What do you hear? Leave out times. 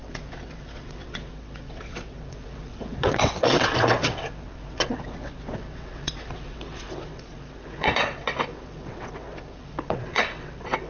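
Kitchen utensils and dishes clinking and knocking.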